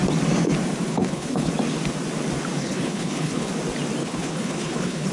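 A handful of light clicks and knocks in the first two seconds as a baitcasting rod and reel are handled in a plastic kayak, then faint, steady outdoor background.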